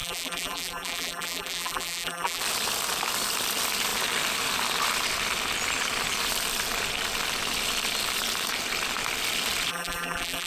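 Sausages frying in a pan: a steady sizzle with small crackles now and then.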